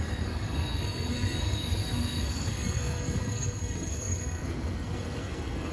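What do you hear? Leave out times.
Norfolk Southern freight train rolling past with a steady rumble of cars on the rails.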